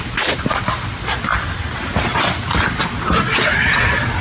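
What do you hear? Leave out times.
Footsteps on a concrete floor: a scatter of light, irregular knocks and scuffs.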